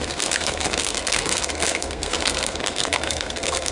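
Irregular crinkling with many small, quick clicks as pieces of jewelry are handled and sorted.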